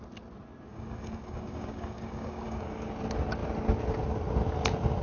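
Low rumble of wind and choppy water around a small boat, growing louder, with a faint steady hum and a few small sharp clicks as hands handle a crappie and hook it through the back.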